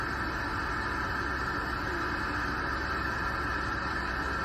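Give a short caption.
Steady engine and road drone heard inside a vehicle's cab while it cruises at highway speed, with an even hiss on top.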